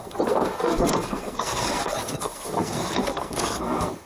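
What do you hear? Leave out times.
A canoe being hoisted onto the shoulders and carried: irregular scraping and rustling of hands, clothing and the hull's wooden gunwales and yoke.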